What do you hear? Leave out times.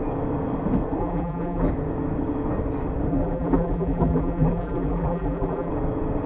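Running sound of the JR East KiHa 110 diesel railcar: its engine drones steadily under power.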